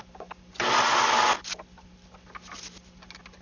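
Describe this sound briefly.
Mini lathe with a radius tool cutting a curved groove into black acetal (plastic) round stock to form a bending mandrel.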